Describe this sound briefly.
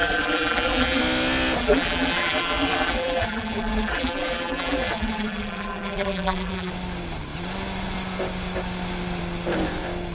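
Ford Escort Mk2 rally car's engine heard from inside the cabin. It runs at low revs.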